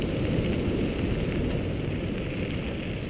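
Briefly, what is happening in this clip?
Wind buffeting the camera microphone and tyres rolling over a gravel track, from a dog scooter moving at speed behind two pulling dogs; a steady rushing rumble.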